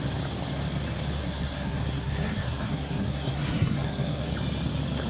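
Steady outdoor background noise: a low, even rumble with no distinct sounds standing out.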